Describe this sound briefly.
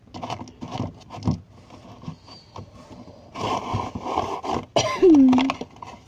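A homemade cardboard tissue-box vending machine being worked by hand: scrapes, taps and clicks as its card slider is pushed and its plastic cap knob is turned.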